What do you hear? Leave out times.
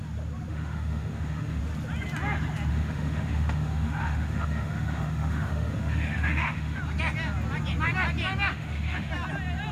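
Footballers' scattered shouts and calls across the pitch over a steady low rumble.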